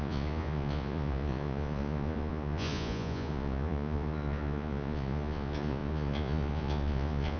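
Steady city street traffic rumble, with a short burst of hiss about two and a half seconds in and a faint regular tick about twice a second.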